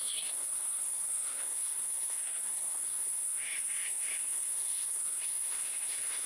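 Steady high-pitched drone of insects. A few brief scratchy sounds come about three and a half seconds in.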